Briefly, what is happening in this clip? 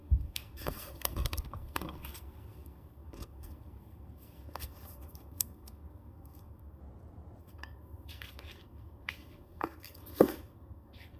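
Hands working coarse potting mix around a foxglove's root ball in a plastic pot set in a plastic basin.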